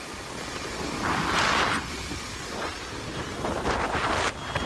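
Wind rushing over the microphone of a KTM Duke 250 riding at speed, with the bike's single-cylinder engine and road noise running underneath. Two louder rushes of wind come about two seconds and four seconds in.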